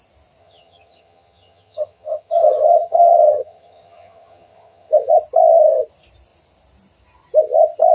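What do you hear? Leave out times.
Banten-type spotted dove (derkuku) cooing.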